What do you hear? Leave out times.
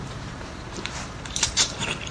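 Close-miked chewing of a cooked octopus coated in chili oil: wet mouth clicks and smacks coming in irregular clusters as the rubbery flesh is bitten and chewed.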